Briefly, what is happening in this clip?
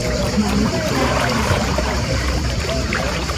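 Swimming-pool water lapping and trickling around a person wading and moving her arms through it.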